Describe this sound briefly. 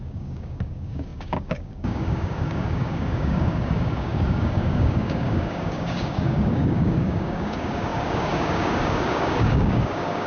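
Low hum inside a car's cabin as it rolls to a stop.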